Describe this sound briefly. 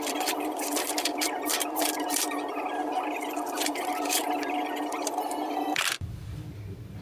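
A steady hum with scattered sharp clicks and taps.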